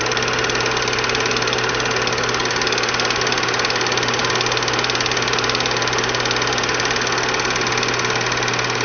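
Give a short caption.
8mm movie projector running.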